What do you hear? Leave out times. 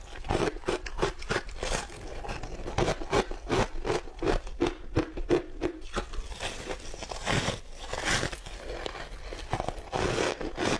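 Close-miked biting and crunching of packed shaved ice, chewed mouthful after mouthful in a dense, unbroken run of sharp crunches.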